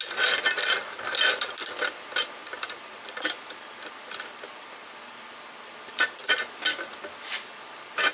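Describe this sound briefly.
Metal clicks and clinks as a bar-type valve spring compressor is handled and repositioned on a VR6 cylinder head.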